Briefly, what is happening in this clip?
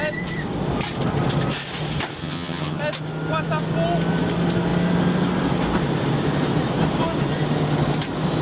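Subaru Impreza N4 rally car's turbocharged flat-four engine heard from inside the cabin at full effort, its pitch climbing and dropping back again and again as it pulls through the gears.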